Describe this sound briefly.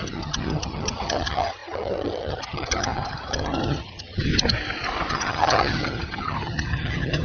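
Wind buffeting the camera microphone on an e-mountain bike riding a dirt forest trail, a rough rumble that swells and dips with speed, with tyres crunching and small rattles and ticks from the bike over the ground.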